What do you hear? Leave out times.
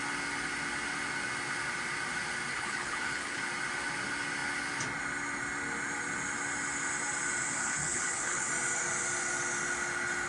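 1997 Studer S40 CNC cylindrical grinder under power, giving a steady hum with several fixed tones while its wheelhead swivels on the B axis.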